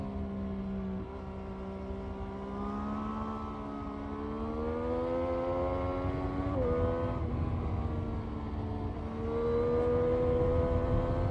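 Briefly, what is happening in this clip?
Triumph Street Triple 765 RS motorcycle's inline three-cylinder engine running hard at road speed, its pitch climbing and easing with the throttle and stepping abruptly several times at gear changes. Wind rumbles on the microphone underneath.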